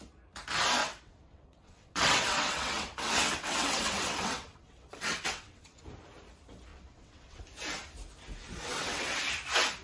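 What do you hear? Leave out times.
Household goods being wrapped in packing paper and cardboard.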